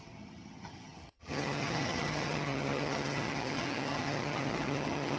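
Excavator's diesel engine running steadily: a faint hum at first, then, after a brief break about one and a half seconds in, much louder and closer, with a steady low hum under a broad noise.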